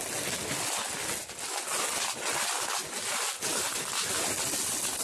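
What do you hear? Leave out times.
Small rocks being shaken out of a clear plastic bag and spread over a tray.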